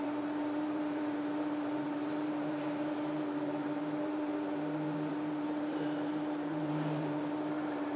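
Steady machine hum with one strong constant mid-low tone and fainter tones above it, and a fainter low drone that comes and goes from about two and a half seconds in.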